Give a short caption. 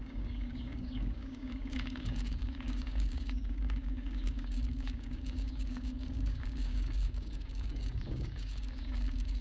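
Bicycle ridden along a canal towpath: steady tyre rumble with constant small rattles and clicks from the bike and surface, under a heavy low rumble of wind and vibration on the camera's microphone.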